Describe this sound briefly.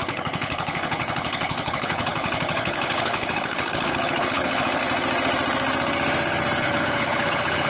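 VST Shakti 130 DI power tiller's single-cylinder diesel engine running under load as it tills, a rapid, steady chugging whose note shifts slightly now and then.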